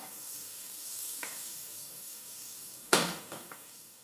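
Butter sizzling as it foams in a hot stainless steel frying pan, stirred with a wooden spoon, heating up to sear a pork roll. About three seconds in comes one sharp knock, the loudest sound, and the sizzle fades away after it.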